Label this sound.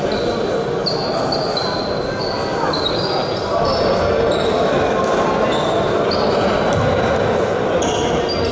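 shoe squeak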